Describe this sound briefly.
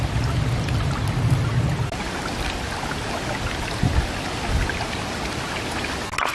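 Heavy knife chopping through catfish onto a wooden board.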